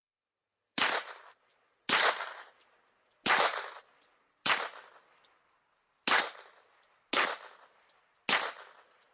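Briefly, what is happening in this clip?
Ten suppressed 9mm shots from a Taurus G3 Tactical pistol fitted with a Rugged Obsidian 45 suppressor.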